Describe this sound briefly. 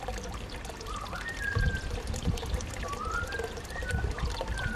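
Steady trickling water.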